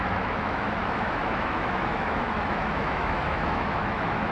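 Steady, even roar of distant city traffic.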